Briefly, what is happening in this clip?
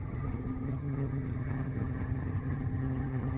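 Snowmobile engine running hard on an uphill climb in snow.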